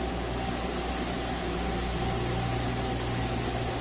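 Nakamura-Tome WT-300 CNC turning/milling center running with a steady mechanical hum and hiss as its upper turret is jogged along the Y axis. A lower drone comes in about two seconds in and drops out near the end.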